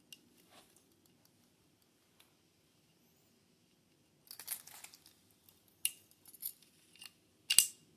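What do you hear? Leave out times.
Small metal parts clicking as blue lower parts are worked by hand into an AR-15 lower receiver.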